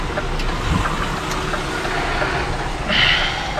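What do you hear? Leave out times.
Heavy recovery truck's diesel engine running with road noise, heard from inside the cab while it tows a loaded dustcart: a steady low rumble.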